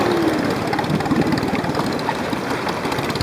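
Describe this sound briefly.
A small boat's engine idling steadily.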